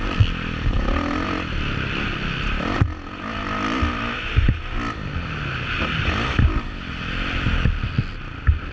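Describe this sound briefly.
Dirt bike engine under hard throttle, its pitch rising and falling again and again with throttle and gear changes. Low thumps and wind rumble come through on the helmet-mounted camera over the rough track.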